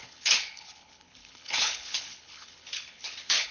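Iron plant-stand shelf frames clinking and scraping against each other as they are pulled out of bubble-wrap packing, with the plastic wrap crinkling. The sounds come in irregular bursts with small clicks between, the loudest about half a second in.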